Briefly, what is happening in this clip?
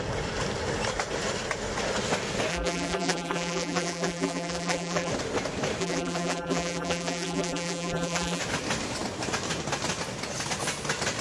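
Freight train passing close by.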